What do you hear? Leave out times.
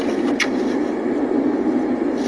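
Blue tit working moss and dry grass into its nest inside a wooden nest box: rustling and scratching of nesting material, with sharp knocks and scrapes as its feet and beak strike the wood.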